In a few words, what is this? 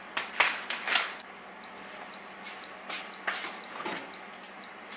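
foil bag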